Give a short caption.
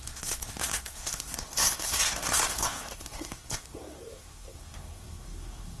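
Foil wrapper of a 2018 Illusions football card pack being torn open and crinkled by hand.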